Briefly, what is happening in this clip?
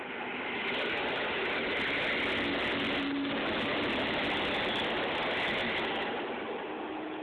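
SKM electric multiple unit passing close along the platform track.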